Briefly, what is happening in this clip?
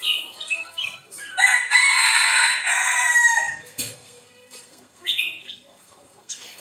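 Red-whiskered bulbuls give short bright chirping notes.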